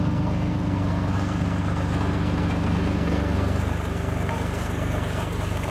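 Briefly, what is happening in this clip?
Road roller's diesel engine running steadily, with an even, pitched hum.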